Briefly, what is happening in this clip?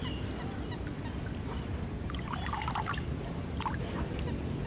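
Open-air marsh ambience.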